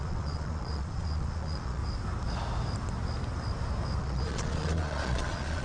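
A cricket chirping in a steady rhythm, a couple of chirps a second, over a low steady hum; the chirping fades out about two-thirds of the way through. A short thump near the end.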